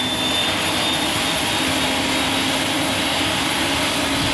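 Aircraft turbine engines running steadily: a broad rushing noise with a thin high whine that sinks slightly in pitch and fades, over a low hum.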